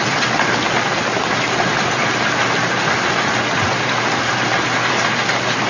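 Steady rain: an even hiss with faint scattered drop ticks, unchanging in level.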